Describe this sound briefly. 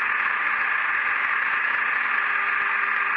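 Metal lathe running steadily while a parting tool cuts off a spinning brass gear blank, a constant, even noise.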